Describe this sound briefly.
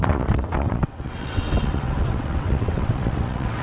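Wind rushing over the microphone of a moving motorbike and scooter traffic running close by. Short horn toots sound a few times.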